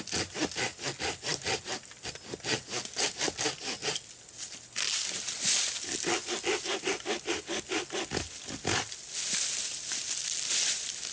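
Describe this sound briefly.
Fiskars folding locking saw cutting through a thick old pine root in quick, steady back-and-forth strokes.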